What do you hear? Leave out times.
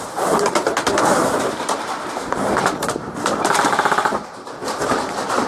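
Airsoft rifles firing full-auto.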